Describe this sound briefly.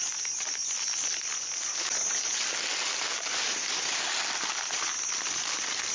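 Dry leaf litter crunching and rustling in irregular bursts as someone moves through it, over a continuous high-pitched insect buzz.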